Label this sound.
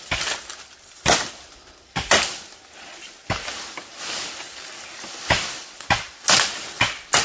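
handling noises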